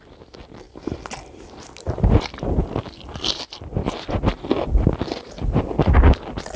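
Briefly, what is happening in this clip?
Close-miked eating by hand: irregular wet chewing, lip smacks and finger-licking, with squelching as fingers mix curry-soaked rice on a steel plate.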